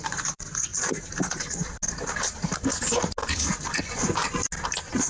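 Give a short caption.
Close-miked wet chewing and lip smacks from someone eating rice and curry with their fingers, in quick, irregular clicks.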